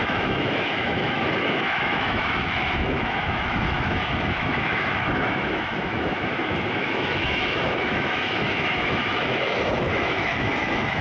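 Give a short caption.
An Airbus A340-300's four CFM56 turbofan engines running loud and steady as the airliner taxis: a dense jet rush with a faint whine layered over it.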